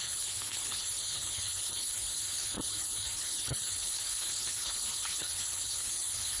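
Pieces of pre-cooked octopus sizzling steadily in hot oil in a nonstick pan as they sear to form a light crust, with a few faint taps as pieces are laid in the pan.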